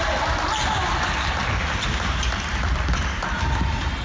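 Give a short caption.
Basketballs bouncing on a wooden gym floor during a game, repeated sharp knocks, with the players' voices calling across a large hall.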